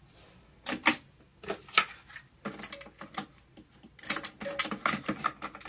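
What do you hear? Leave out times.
Akai GXC-725D cassette deck being loaded by hand: a run of plastic clicks and clatters as the cassette is fitted into the deck's door.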